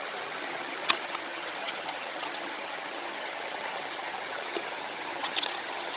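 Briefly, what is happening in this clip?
Steady outdoor hiss with a few scattered light clicks and rustles as a plastic food-storage container is opened and its contents handled.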